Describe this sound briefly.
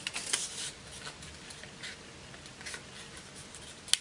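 Origami paper rustling and crackling as it is folded and creased by hand, in irregular crisp bursts, with fingers rubbing along the folds to press them flat.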